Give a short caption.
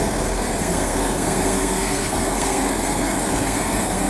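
Sonalika Tiger DI 55 tractor's diesel engine running steadily while driving a Diamond straw reaper, whose rotating reel, belts and blower add a continuous machine clatter as it turns wheat stubble into chaff.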